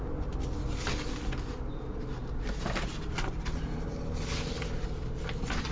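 Sheets of printed paper rustling in short, irregular handlings as they are leafed through, over a steady low electrical buzz.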